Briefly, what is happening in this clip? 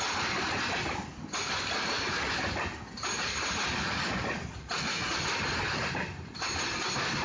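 Freight train of covered hopper cars rolling past close by, the wheels running loudly on the rails.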